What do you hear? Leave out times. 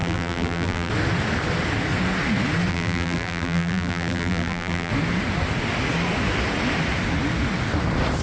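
Steady beach ambience of wind and surf, with wind rumbling on the microphone and faint distant voices.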